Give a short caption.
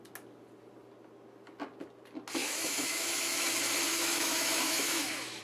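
Black & Decker cordless screwdriver driving a screw into the plastic dishwasher door panel.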